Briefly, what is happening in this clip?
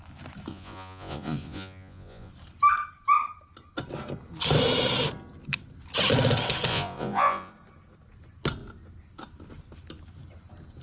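Dogs barking in several loud bouts, with short higher-pitched yelps in between.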